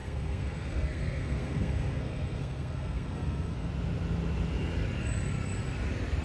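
Steady low rumble of road traffic, with a few short high-pitched chirps near the end.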